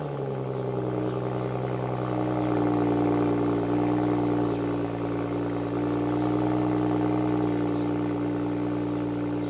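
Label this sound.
car engine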